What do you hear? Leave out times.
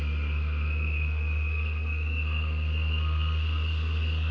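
Rolls-Royce RB211 turbofan of a Lockheed L-1011 TriStar spooling up during engine start.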